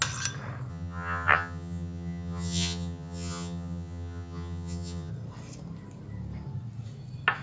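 A banana being sliced with a knife into a small glass bowl: three sharp clinks on the glass, spread out, with soft cutting sounds between them. A steady low hum runs underneath.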